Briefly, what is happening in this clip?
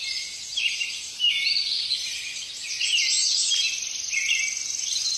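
A few thin, high single notes.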